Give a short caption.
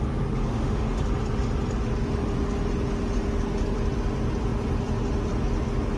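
John Deere 6600 combine running steadily while harvesting soybeans, heard from inside its cab: engine and threshing machinery in a constant loud drone with a steady hum.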